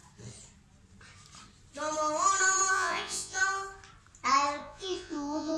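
A boy singing into a microphone, starting about one and a half seconds in: two long phrases of held notes that slide in pitch, the second falling away near the end.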